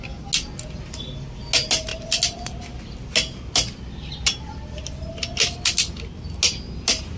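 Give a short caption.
Sharp metallic clicks and clinks of a wrench working the connecting-rod cap bolts on a bare Suzuki K6A engine block, scattered irregularly throughout.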